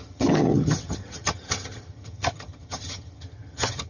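Scattered light clicks and taps of foam half darts and plastic being handled at a Nerf blaster, with darts set down on the desk.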